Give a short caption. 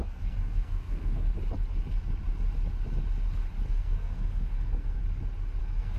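Steady low drone of a large container ship and its escort tug passing close by, with wind on the microphone and water washing against concrete breakwater blocks.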